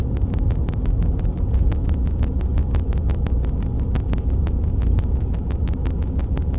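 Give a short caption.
Steady low rumble of a car driving.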